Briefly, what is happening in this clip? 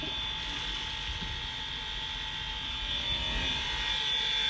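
Steam locomotive inspirator hissing with a steady high whine as steam and hot water are purged through its open overflow.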